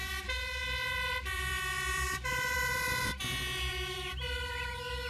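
Dutch fire engine's two-tone siren sounding, switching between a low and a high tone about once a second.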